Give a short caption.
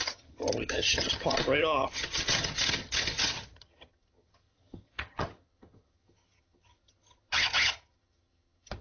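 Metal engine parts and tools being handled on a metal workbench.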